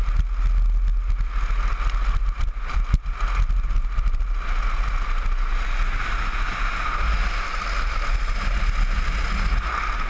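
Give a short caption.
Wind buffeting the onboard camera microphone and small urethane wheels rolling on asphalt as a gravity-powered downhill trike descends.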